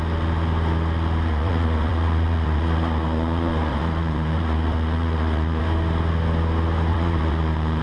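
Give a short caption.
Cabin noise of a Cessna 152 in flight: its four-cylinder Lycoming engine and propeller running steadily through the climb-out after takeoff, a deep, even drone with a rushing hiss over it.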